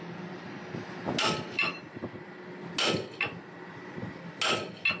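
A sledgehammer strikes a steel drift bar on a grab's hydraulic cylinder mount, driving out the mounting pin. There are three heavy metallic blows about a second and a half apart, each ringing briefly and each followed by a lighter knock.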